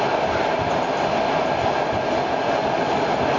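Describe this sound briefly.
Running noise of a Class C10 electric commuter train heard from inside the carriage: a steady, loud noise of the train moving along the track.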